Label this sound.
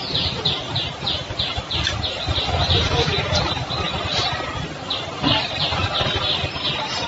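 bird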